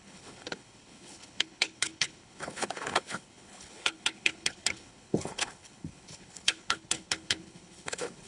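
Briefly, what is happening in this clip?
Steel mason's trowel working wet cement against stone: quick runs of sharp metallic taps and clinks, with a few longer scrapes as mortar is scooped and smoothed.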